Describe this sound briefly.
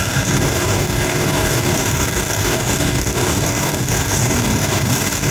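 Steady machinery drone of a shoe-making workshop: a constant mechanical hum with a layer of hiss and no single event standing out.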